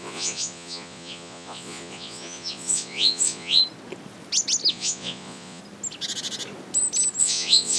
Marmashen Monastery Rd, Vahramaberd, Armenia - Monastery at Marmashen under fresh snowfall
The abandoned monastery at Marmashen, Armenia, under fresh snowfall.